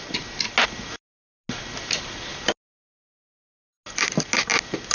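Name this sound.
motor end cap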